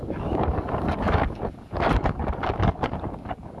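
Gusty wind buffeting the microphone, rising and falling in gusts and easing briefly about two seconds in.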